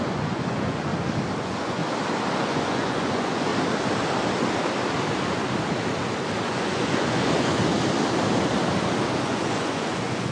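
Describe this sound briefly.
Black Sea surf breaking and washing onto a sandy beach.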